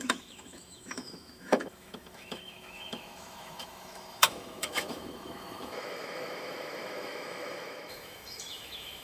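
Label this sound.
bird and cookware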